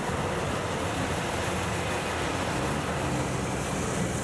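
Kubota rice combine harvester's diesel engine running steadily, a loud even drone with no change in speed.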